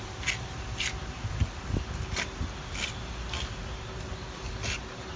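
Knife blade scraping and slicing raw iguana meat off the thigh bone in short strokes, with a dull knock or two about one and a half seconds in.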